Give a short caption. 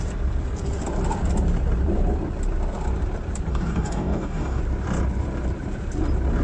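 Land Rover Defender Td5's five-cylinder turbodiesel engine pulling the vehicle slowly over a rough, rutted dirt track, with knocks and rattles as it bumps along. The engine note swells under load several times.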